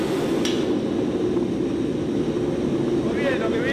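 Propane forge burner running with a steady, loud roar. A single sharp knock comes about two-thirds of a second in, and a man's voice starts near the end.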